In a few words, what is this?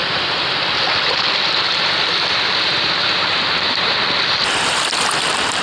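sea water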